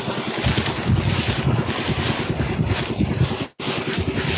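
Wind buffeting the phone's microphone over rustling of dry rice straw, a dense low rumble with a steady hiss above it. The sound cuts out completely for a moment near the end.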